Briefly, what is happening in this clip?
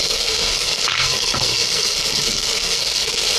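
Shredded carrots, onions and dried apricots sizzling steadily in the stainless-steel inner pot of an Instant Pot, with a few sharp clicks and knocks of a knife and utensils against the pot.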